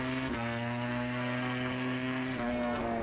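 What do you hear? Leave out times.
Ducati Panigale V4R WorldSBK superbike's V4 engine at high revs, heard from an onboard microphone.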